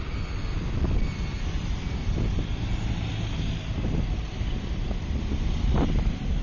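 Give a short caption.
Wind rumbling over a mobile phone's microphone on a moving motorbike, over steady road traffic noise.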